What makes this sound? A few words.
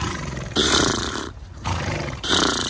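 horse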